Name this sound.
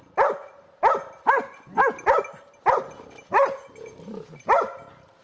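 dog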